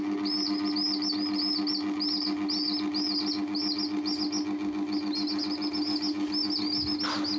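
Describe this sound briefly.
Young domestic chicks peeping.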